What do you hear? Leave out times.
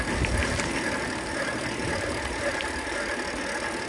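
Bicycle being ridden on a paved street.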